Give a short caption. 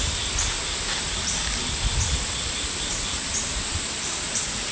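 Steady high-pitched drone of insects chirring in the woods.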